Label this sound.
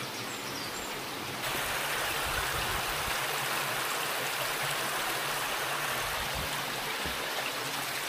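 stream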